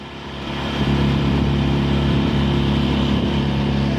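A small boat's outboard motor throttled up about half a second in, growing louder, then running steadily at speed as the boat picks up pace.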